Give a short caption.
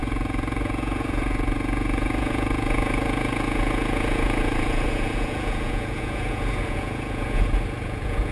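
Yamaha Ténéré motorcycle engine running under way, with a steady rush of wind over the helmet-mounted microphone.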